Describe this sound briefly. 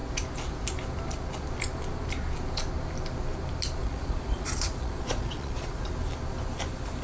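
A child chewing and crunching crisp fresh vegetables such as cucumber and herbs, a scatter of small crisp crunching clicks over a faint low hum.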